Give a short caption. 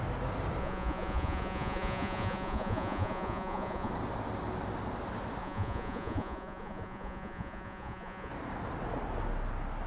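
Road traffic: cars passing close by one after another on a multi-lane road, tyre and engine noise swelling and fading as each goes past.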